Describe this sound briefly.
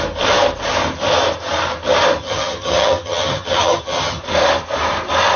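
Rip-tooth handsaw cutting along the grain of a board held in a vise, in a steady back-and-forth rhythm of short, quick strokes that use only part of the saw's length.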